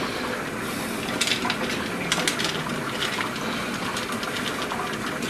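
Wort at a rolling boil in a stainless-steel brew kettle, a steady bubbling hiss, with a few light clicks and rustles as a mesh hop bag is handled over it.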